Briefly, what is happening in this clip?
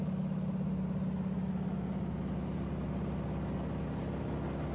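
Floatplane's piston engine and propeller heard from inside the cabin: a loud, steady drone.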